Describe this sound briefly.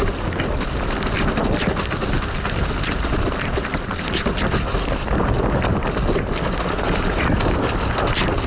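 Mountain bike riding fast down a rough, wet dirt trail: a continuous rumble of tyres on mud and wind buffeting the microphone, with frequent sharp knocks and clatters as the bike hits bumps and roots.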